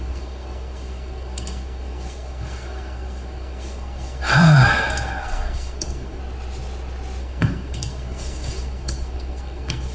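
A man's sigh about halfway through, one breathy exhale falling in pitch. Faint scattered clicks and a low steady hum sit under it.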